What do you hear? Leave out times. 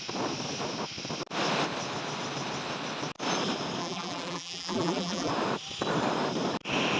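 Angle grinder with an abrasive flap disc grinding the steel of a knife blank made from an old file.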